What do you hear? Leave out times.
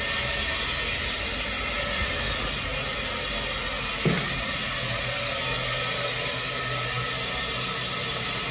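Steady hiss of dental equipment running during treatment in the chair.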